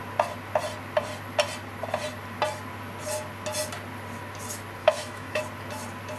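Wooden chopsticks scraping and knocking against a frying pan as saucy stir-fried squid and onion are pushed out onto a plate: irregular light clicks with a brief ring, with a softer scraping stretch in the middle.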